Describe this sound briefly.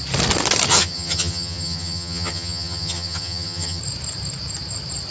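Insects trilling steadily in two high, pulsing pitches.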